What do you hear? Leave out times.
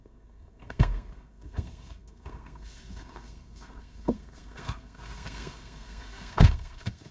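A series of dull thumps and knocks with rustling between them.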